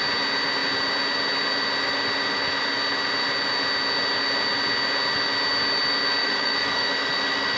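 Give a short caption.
Metal lathe turning a stainless steel bar on a deep roughing pass, the cut ringing with steady high-pitched tones that shift pitch a few times along the pass. This is chatter, which the machinist puts down to cutting too deep and the work losing rigidity.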